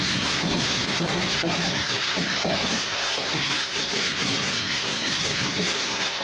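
Chalkboard duster wiping across a blackboard in repeated faint rubbing strokes, clearing chalk writing off the board.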